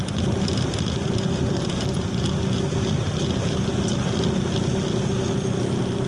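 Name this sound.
truck engine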